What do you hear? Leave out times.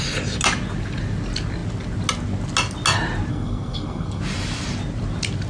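Eating at the table: chewing.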